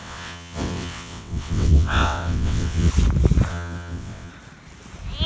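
Snow crunching and scuffing as a child crawls through a trench dug in deep snow, in uneven bursts that start about half a second in, are busiest in the middle and die away near the end.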